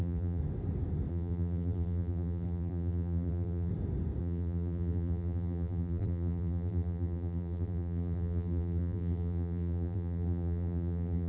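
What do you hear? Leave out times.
Steady in-flight cabin noise of an Airbus A321-131: a deep, even rush of airflow and IAE V2500 turbofan engines.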